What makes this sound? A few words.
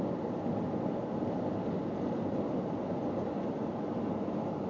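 car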